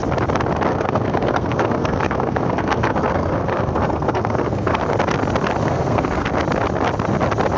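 Wind buffeting the microphone at the side of a moving car, with dense crackling gusts over the car's steady road noise on a snowy road.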